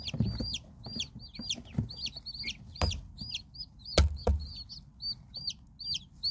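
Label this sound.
chick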